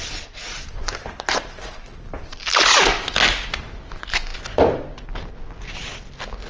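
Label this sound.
masking tape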